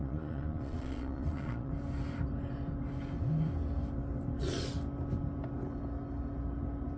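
Several short, breathy puffs of air from a person close to the microphone, the longest and loudest about four and a half seconds in, over a steady low hum.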